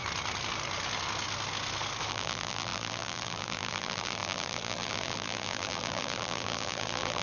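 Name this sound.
dragster engine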